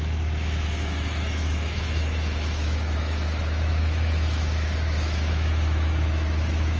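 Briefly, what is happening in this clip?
Caterpillar 320D tracked excavator's diesel engine running steadily with a deep hum, with a few sharp clanks from the machine as it works.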